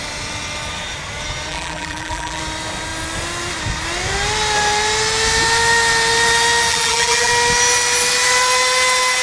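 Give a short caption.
Kyosho Nitro Blizzard RC snowcat's .11 nitro engine running, high-pitched.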